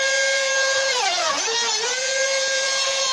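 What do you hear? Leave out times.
Makita trim router running and cutting a finger-pull groove in a timber door, a high motor whine that dips in pitch again and again as the bit takes load and recovers in between.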